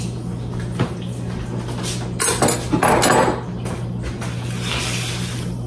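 Kitchenware clattering: a quick cluster of sharp clinks and knocks about halfway through, over a steady low hum.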